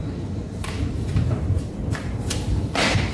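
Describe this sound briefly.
Sharp slaps from a pencak silat performer's strikes and footwork: a fainter one early.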